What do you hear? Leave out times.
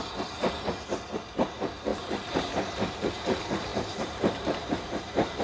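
BR Standard Class 9F 2-10-0 steam locomotive 92134 working hard with a goods train.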